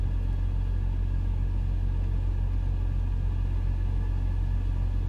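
Steady low engine rumble inside a semi-truck's cab, running unchanged with a faint steady hum above it.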